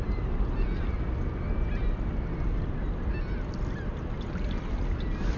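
Steady low rumble of wind buffeting the microphone on open water, with a few faint short bird calls in the distance.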